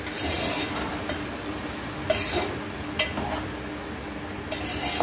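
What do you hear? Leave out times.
A spoon stirring and scraping sweet yellow rice (zarda) in an aluminium pot, mixing the cooked rice into sugar syrup: several short scraping strokes.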